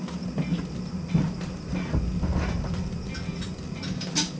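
Scattered light clicks and taps of small metal parts and tools being handled, with one sharper click near the end, over a steady low hum.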